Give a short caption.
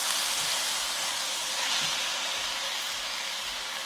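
Sliced vegetables sizzling in hot oil in a cast-iron frying pan as they are stirred.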